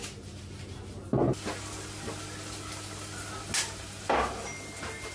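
Kitchen handling knocks over a faint steady low hum: a dull thump about a second in, then a short click and a sharper knock a little past the middle, like a cupboard door or a bottle being set down on the counter.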